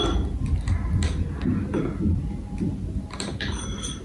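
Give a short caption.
A paintbrush clinking against a small paint bowl as it is dipped, a few sharp clicks with a short ringing tone.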